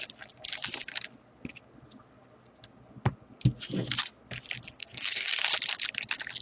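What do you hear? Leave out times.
Plastic wrapper of a baseball-card pack crinkling and tearing as the pack is opened and its cards handled.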